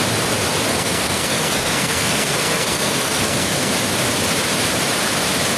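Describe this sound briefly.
Arvalem waterfall, a 50 m drop into a pool, rushing as one steady, unbroken wash of water noise.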